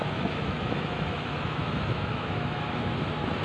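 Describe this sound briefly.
Steady engine and road noise of a vehicle travelling along a road.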